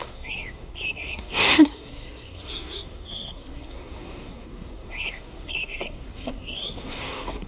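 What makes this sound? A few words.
birds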